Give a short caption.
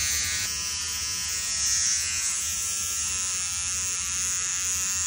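Cordless electric pet clippers running steadily with a motor buzz while trimming the fur tufts between a cat's paw pads. The tone wavers slightly now and then as the blade works through the fur.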